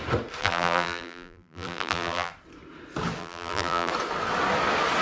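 Steel notched trowel scraping and combing epoxy across a shower pan in three strokes, the last one long and steady from a little over halfway through.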